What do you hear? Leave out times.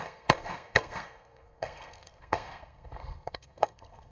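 Semi-automatic pistol firing.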